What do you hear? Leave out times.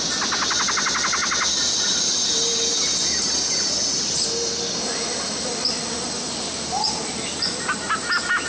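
Several birds calling in bursts of quick repeated notes, with scattered single chirps, over a steady high insect hum.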